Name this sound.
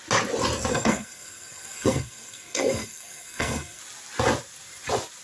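stir-frying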